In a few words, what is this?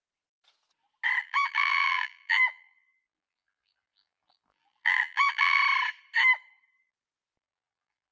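junglefowl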